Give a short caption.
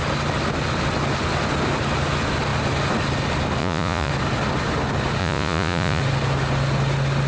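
Honda CTX700N motorcycle's parallel-twin engine running steadily at highway cruising speed, a low drone under continuous wind and road noise.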